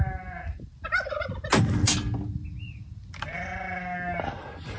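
A shot from a Gamo Arrow PCP air rifle with a fully shrouded barrel: a short, sharp report about two seconds in, followed about a third of a second later by a second sharp click. Drawn-out animal calls sound before and after the shot.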